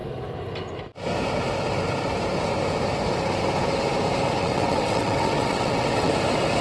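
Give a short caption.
John Deere quad-track tractor's engine running under load as it pulls a wide seedbed cultivator through the soil, its pitch rising and falling as it passes close by.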